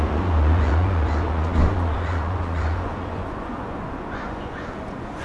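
A low steady rumble of outdoor traffic that fades out about halfway through, with a single light knock about one and a half seconds in and a few faint short bird calls.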